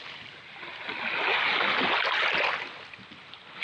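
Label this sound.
waves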